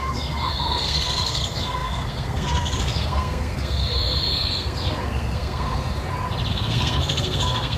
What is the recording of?
Soundscapes > Nature
Birds (and dogs)
Date and Time: 29th april, 2025 at 7:51 pm Location: Moreira do Lima, Ponte de Lima Sound type: Soundmark – natural sound in the countryside Type of microphone used: Iphone 14 omnidirectional internal microphone (Dicafone was the application used) Distance from sound sources: Radius 50 meters